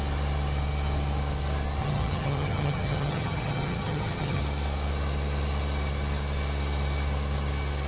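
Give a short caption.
A Fiat 480 tractor's diesel engine runs steadily under load at constant speed while it pulls a disc harrow through soil.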